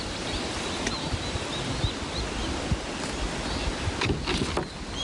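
Wind buffeting the microphone: a steady rushing noise with uneven low rumbling. Faint short high chirps repeat through it, and a few rustles come near the end.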